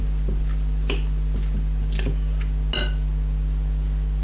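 A utensil tapping and scraping lightly in a ceramic salad bowl while mixing, then one sharp ringing clink about three seconds in as it knocks against the bowl. A steady low hum runs underneath.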